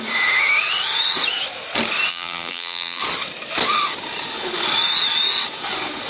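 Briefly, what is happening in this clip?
An RC truck's electric motor and drivetrain whining, heard from a camera mounted on the truck. The pitch rises over and over as the throttle comes on and is released around the track, with frequent sharp knocks from the chassis over bumps.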